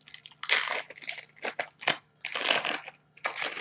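Foil trading-card pack wrapper crinkling as it is opened by hand, in several short bursts.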